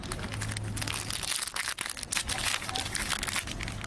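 Foil trading-card pack wrapper crinkling and crackling as it is handled, a dense run of small crackles over a steady low hum.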